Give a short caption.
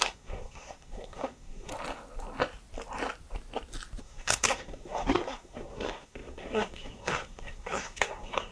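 Hong Kong egg waffles being bitten and chewed: a dense run of crisp crunches and chewing clicks.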